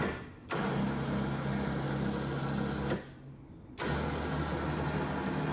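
Bulldog Powersports Series 2500 lb electric ATV winch, a 1 HP motor through a 3-stage planetary gear, running twice for about two seconds each, with a steady motor hum, after a short clatter at the start. This is the first test run of the newly wired winch, and it is working correctly.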